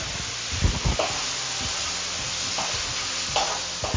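Diced chicken breast and onion sizzling steadily in a frying pan, with a few short knocks and scrapes of a wooden spoon against the pan as it is stirred.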